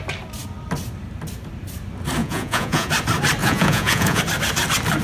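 Hand saw cutting chair-rail moulding in a plastic miter box. A few slow strokes are followed by quick, steady back-and-forth sawing from about two seconds in.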